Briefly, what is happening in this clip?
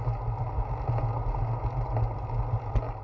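Steady wind noise on a handlebar-mounted GoPro Hero 4's microphone while cycling, mixed with the rumble of bicycle tyres on a concrete path.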